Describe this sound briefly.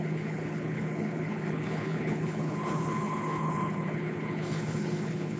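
Automatic car wash machinery running: a steady motor hum with the rush of water spray and cloth strips sweeping over the car.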